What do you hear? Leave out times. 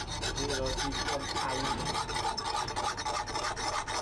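Angle grinder with a flap disc grinding the edge of a steel sickle blade, a steady high-pitched whine.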